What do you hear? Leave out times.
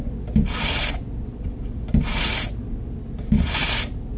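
A dull kitchen knife being drawn again and again through the abrasive slots of a FairyCat 4-stage pull-through knife sharpener.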